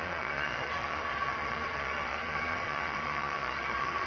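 Model trains running on a club layout: a steady mechanical whirring hum with several thin steady whining tones over it.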